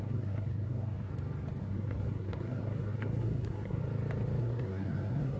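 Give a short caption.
Side-by-side UTV engine running steadily while driving, its pitch rising and falling slightly.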